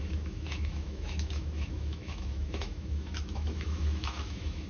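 Scissors cutting through a folded plastic bag: an irregular string of short, crisp snips with the plastic crackling.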